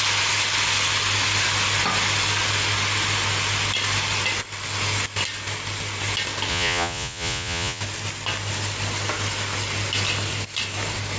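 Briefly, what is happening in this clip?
Vegetables stir-frying in a wok just after oyster sauce is poured in.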